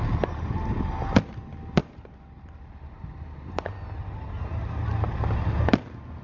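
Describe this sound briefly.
Aerial fireworks bursting overhead.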